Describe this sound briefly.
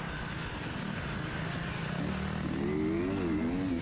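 Beta off-road motorcycle engine heard from on the bike.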